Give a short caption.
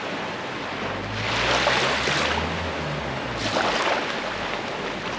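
Small waves washing on a sandy beach, with wind buffeting the microphone.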